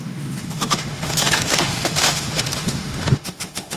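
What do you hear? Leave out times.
Dry straw rustling and crackling as bundles are handled and packed into a bamboo frame, with scattered light knocks and clicks.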